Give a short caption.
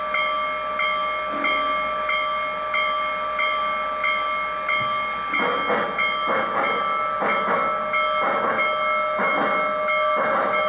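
Onboard sound system of an MTH One Gauge Union Pacific Big Boy model steam locomotive.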